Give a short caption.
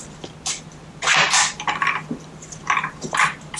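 Irregular clicks, knocks and rattles of hands and tools working on the car's plastic trim, a few of them sharper and louder, over a faint steady hum.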